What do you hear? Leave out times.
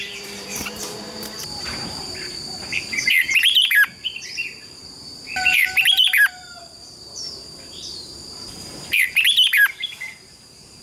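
Red-whiskered bulbul singing in competition.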